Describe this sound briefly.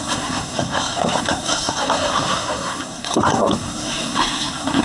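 Pages of a thick hardcover art book turned by hand: paper rustling and soft page flaps, in several separate turns.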